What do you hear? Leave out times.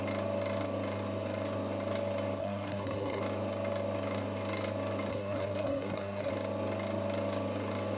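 CNC lathe turning a metal part: a steady machine hum from the running spindle and drives, with the cutting tool on the work.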